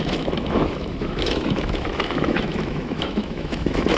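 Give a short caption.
Wind buffeting an action camera's microphone on a ride, with scattered rattles and clicks over it.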